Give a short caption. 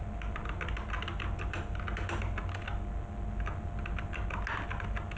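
Typing on a computer keyboard: quick, irregular key clicks over a low steady hum.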